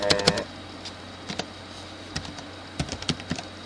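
Typing on a computer keyboard: a quick run of keystrokes near the start, then single key presses at irregular gaps, with a short run about three seconds in.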